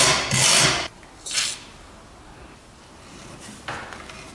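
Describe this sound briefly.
Hand scraping on the rusty steel of an antique bread cutter.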